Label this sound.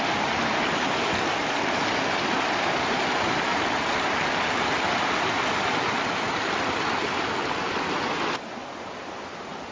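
stream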